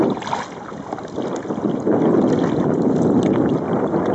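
Water sloshing and splashing against the hull of a canoe under way, coming in surges with a quieter lull from about a half to two seconds in.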